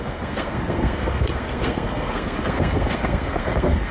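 Wind buffeting the microphone: a steady low rumble, with a single short click about one and a half seconds in.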